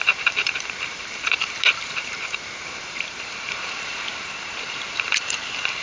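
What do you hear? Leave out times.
Water heard close to a snorkeler's camera at the surface and underwater: sloshing with scattered sharp clicks and crackles.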